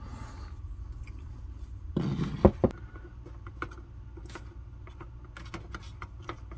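Small scattered clicks and light scraping of a screwdriver turning Phillips screws and handling parts inside the plastic base of an Instant Pot Duo, with a short rustle and two sharper clicks about two and a half seconds in, over a low steady hum.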